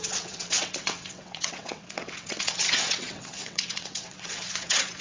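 Gift wrap and packaging crinkling and rustling in many quick, irregular crackles as small presents are unwrapped by hand.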